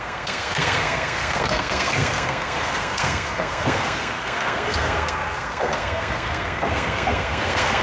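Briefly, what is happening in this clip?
Ice hockey play: skate blades on the ice over a steady rink noise.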